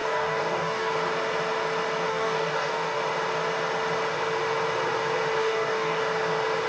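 Bosch electric drill running steadily with a steady high whine, a small grinding bit in its chuck working the inside of a steel spanner's ring end.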